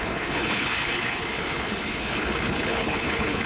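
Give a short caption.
Viet wide-belt planer-sander running steadily, its motors and conveyor making a loud, even machine noise.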